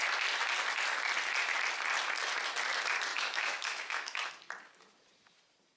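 Audience applauding, dense clapping that dies away about four and a half seconds in.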